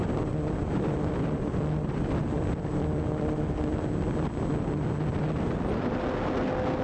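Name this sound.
model aircraft motor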